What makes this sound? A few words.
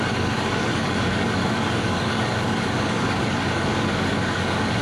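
machine hum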